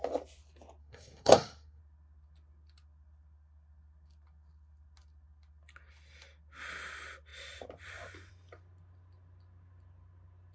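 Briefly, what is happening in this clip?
Hands handling a stretched canvas and pressing fairy-light wire onto its back.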